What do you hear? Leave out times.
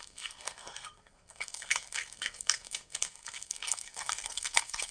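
A metal spoon stirring sticky slime in a metal bowl: irregular clinks and scrapes of the spoon against the bowl, coming in short runs with brief pauses.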